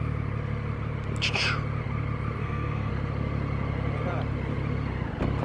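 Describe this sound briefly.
Motorcycle engine running steadily at low revs.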